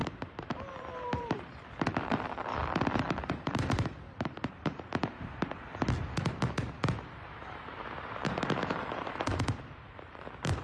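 Fireworks display: aerial shells bursting in rapid, irregular bangs, with a hiss of crackling between them.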